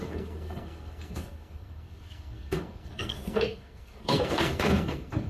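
A few separate knocks and clunks of metal scrap parts being handled and set down, the loudest a little past halfway, over a faint low steady hum.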